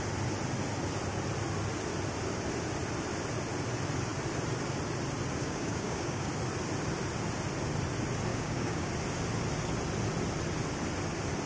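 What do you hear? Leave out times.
Fast, muddy white water rushing and churning out from under a concrete bridge in a steady, unbroken wash of noise.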